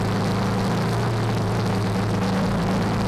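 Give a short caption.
KTM 390 Adventure's single-cylinder engine running steadily at low road speed on a dirt track, with wind and tyre noise.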